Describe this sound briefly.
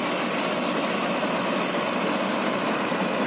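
Mahindra combine harvester running steadily as it cuts ripe paddy, a loud, even drone of engine and machinery with no breaks.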